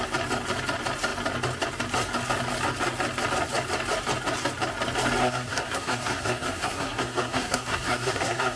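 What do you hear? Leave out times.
Motor-driven meat grinder running steadily with a low hum, its auger crunching hard waffle ice cream cones into crumbs that spill out through the cutting plate.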